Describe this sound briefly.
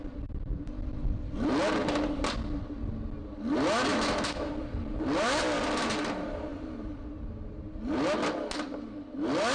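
Lamborghini Huracan's 5.2-litre V10 revved repeatedly through a Ryft titanium exhaust, about ten sharp blips that rise in pitch and fall back to idle between them.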